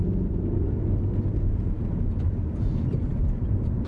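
A motor vehicle engine running steadily close by in street traffic, a low rumble with a steady hum in it that starts abruptly just after the start.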